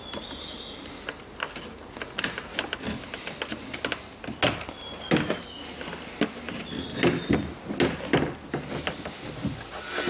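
Irregular clicks, knocks and rubbing of a plastic car door trim panel being handled against the door while the inside-handle cable is routed through it, busiest and loudest in the second half. A steady whirring noise sets in near the end.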